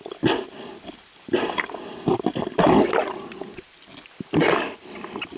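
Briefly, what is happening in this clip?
Underwater sound picked up by a camera in its housing.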